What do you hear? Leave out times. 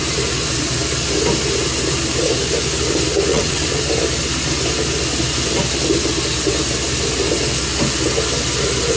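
Water running steadily, an even rushing noise that does not change.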